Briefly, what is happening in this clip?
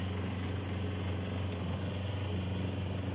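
Engine of the vehicle carrying the recorder running steadily at cruising speed, a loud, even low hum with road and wind noise, heard from inside the moving vehicle.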